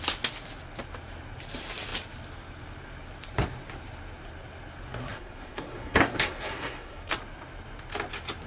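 Cardboard trading-card boxes being handled on a table: scattered knocks and rubs as a box is picked up and opened, over a steady low hum.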